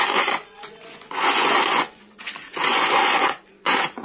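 Black Diamond twisted-square trimmer line being pulled hand over hand out through the centre hole of its plastic spool. Each pull is a rasping swish of about half a second; there are four, and the last one is short.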